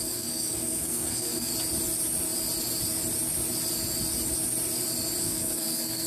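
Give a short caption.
CNC vertical lathe finish-turning a large forged steel ring: a steady machine hum under a high, thin cutting whine.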